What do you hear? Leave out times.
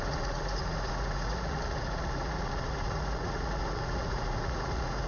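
Bauer T192 Automatic Duoplay Super 8 projector running steadily, its motor and mechanism making a constant mechanical noise.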